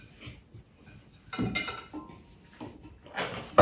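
A few light knocks and clinks of cutlery and plates on a dinner table, the sharpest one near the end.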